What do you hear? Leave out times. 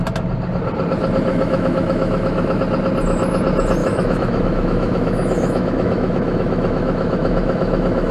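John Deere 6430 tractor's four-cylinder diesel engine running, heard from inside the cab.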